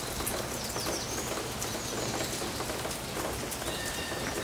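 Steady rain falling, with a few short high bird calls, one early on and another near the end.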